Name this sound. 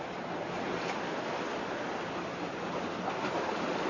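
wind and waves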